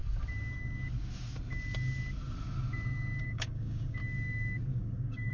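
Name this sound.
vehicle engine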